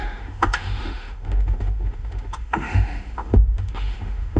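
Scattered clicks, knocks and short rustles of a plastic fuel pump assembly being handled and worked into the fuel tank opening, over a low rumble.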